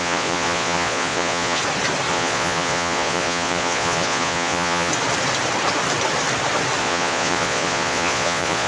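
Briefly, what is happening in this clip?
Heavy rain falling steadily onto a flooded yard and garden foliage: a dense, even hiss of rain splashing into standing water, with now and then a sharper single drop tick.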